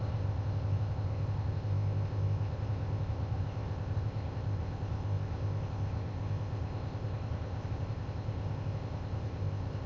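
Detroit DD15 inline-six diesel in a Freightliner Cascadia running steadily at a raised idle of about 1250 rpm, held there for a parked DPF regeneration.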